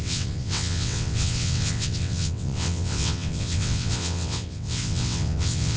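Soft, irregular rustling and scratching of raffia yarn as a metal crochet hook draws it through single crochet stitches, over a steady low hum.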